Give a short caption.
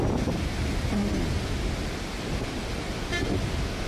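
Muddy floodwater rushing steadily over a submerged river crossing.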